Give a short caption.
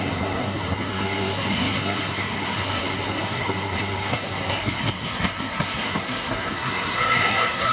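Class 43 HST diesel power car pulling an InterCity 125 away from the platform: a low, steady engine drone under the rumble of the Mark 3 coaches rolling past.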